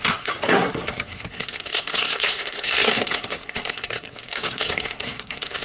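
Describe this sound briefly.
Plastic-foil trading-card booster pack wrapper crinkling and being torn open by hand.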